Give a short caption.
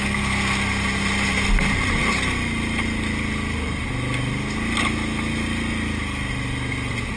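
Can-Am Renegade 800 ATV's V-twin engine pulling up a rough, overgrown trail.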